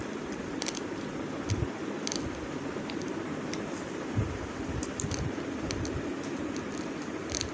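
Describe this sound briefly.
Raw basmati rice grains being crunched and chewed close to the microphone.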